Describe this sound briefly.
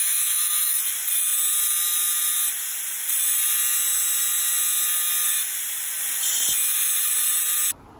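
Grinder with a spinning grinding disc grinding down a weld bead on a metal stove part.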